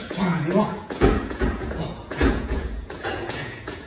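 A man's voice counting breathily, with two dull low thuds, about a second in and again around two and a half seconds, from feet landing on a wooden floor during toe hops.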